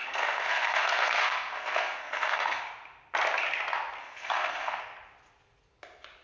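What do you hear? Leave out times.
Large hollow plastic building blocks clattering and knocking together as hands stir and shuffle a pile of them.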